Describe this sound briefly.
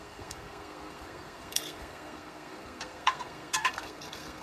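Scattered metallic clicks and clinks of a wrench working on an exhaust oxygen sensor to unscrew it.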